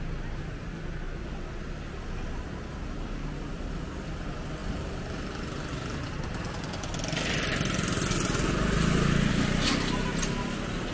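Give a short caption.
Street traffic running steadily.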